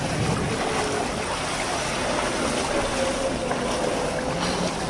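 Floodwater sloshing and splashing around people wading and pushing an inflatable rescue boat, with wind buffeting the microphone.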